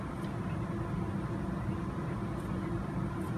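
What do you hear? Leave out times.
A steady low hum, like a fan or other machine running in the room, with faint irregular snips of body scissors cutting a foam tire insert.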